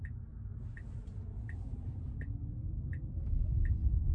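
Tesla turn-signal indicator ticking evenly, about one tick every three-quarters of a second, signalling a left turn. Underneath is low road and tyre rumble in the cabin that grows louder near the end.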